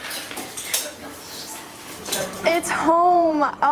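Dining-room clatter of dishes and cutlery clinking, with people talking at the tables; about three seconds in, a woman's voice comes in clearly over it.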